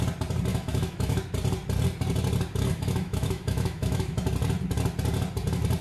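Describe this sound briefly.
Honda four-cylinder engines with locked VTEC, two in turn. First, a turbocharged D16 in a Civic hatchback runs with a steady low drone.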